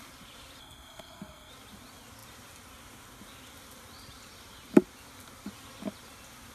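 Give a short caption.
A colony of honeybees humming steadily from an open nuc box.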